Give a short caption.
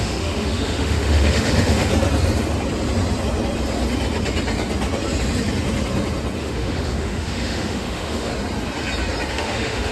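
Intermodal freight train of double-stack container well cars rolling past at close range: a steady rumble of steel wheels on the rails that runs without a break.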